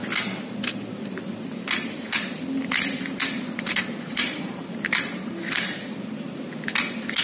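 Sharp clicks from a white CNC-machined rotary air-rifle magazine as pellets are pressed into its chambers one after another: about a dozen clicks, irregularly spaced, some in quick pairs.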